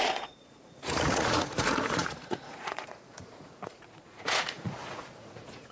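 A black Labrador nosing and pushing at a refrigerator door, making a few short scuffling, sniffing noises: one at the start, two in a row about a second in, and one more past the middle.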